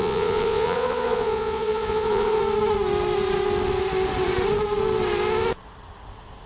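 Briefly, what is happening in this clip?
Mini quadcopter's motors and propellers whining in flight, the pitch wavering up and down with the throttle.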